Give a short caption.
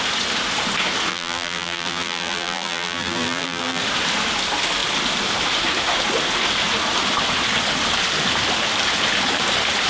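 Water pouring in sheets from the roof and down the brick wall of a tunnel, splashing onto the stone floor: a steady rushing patter that slowly grows louder.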